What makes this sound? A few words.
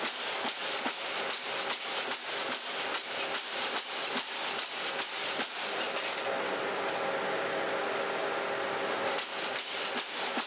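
power hammer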